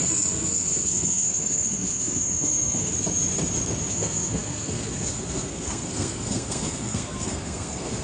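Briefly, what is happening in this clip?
Freight wagons of an engineers' train rolling past at speed: a steady rumble of steel wheels on rail with a running clatter of wheels over the track.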